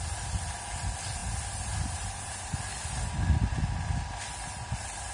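Compressed-air paint spray gun hissing as paint is sprayed onto a wall, over a steady hum and an uneven low rumble. The hiss stops a little past two and a half seconds in and starts again about a second later.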